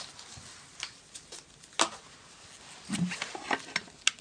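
Scattered light clicks and knocks of art tools being put down and picked up on a wooden worktable. A duller, low knock about three seconds in is the loudest.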